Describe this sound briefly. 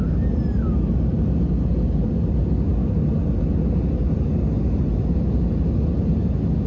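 Cabin noise inside an Airbus A320 on its night approach: a loud, steady rumble of jet engines and rushing air.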